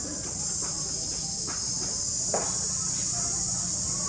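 A steady, high-pitched drone of insects, with a few faint short sounds over it, the clearest about two and a half seconds in.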